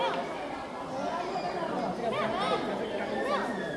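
Background chatter of several people talking at once, some with high-pitched voices, with the echo of a large indoor hall.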